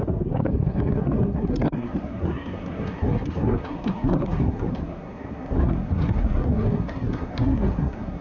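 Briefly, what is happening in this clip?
Gusty wind blowing across the microphone: an uneven low rumble that swells and drops irregularly.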